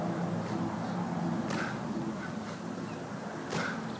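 Medicine ball landing with a sharp smack during repeated squat-and-throw reps, one hit about every two seconds: twice, about 1.5 s in and near the end.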